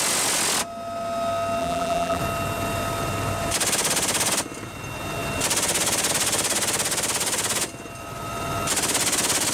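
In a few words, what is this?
machine gun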